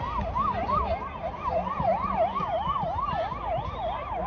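A siren going quickly up and down in pitch, about three rises and falls a second, over low background rumble.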